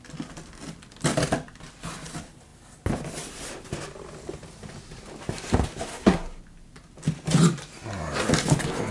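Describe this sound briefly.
Cardboard shipping box being opened and handled: flaps pulled open and folded back, the box scraped and knocked against the table in an irregular run of rustles, scrapes and clicks.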